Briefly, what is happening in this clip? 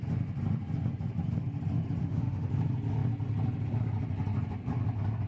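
Big turbocharged V8 in a classic Chevrolet Nova running at a loud, steady idle.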